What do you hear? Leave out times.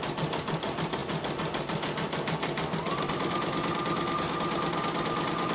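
CNY E900 computerized embroidery machine stitching at a fast, steady needle beat, running smoothly after a mainboard replacement.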